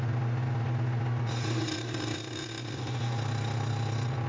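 Metal lathe running at speed, a steady motor hum with a harsher cutting noise from about one and a half seconds in until past four seconds, in footage sped up five times.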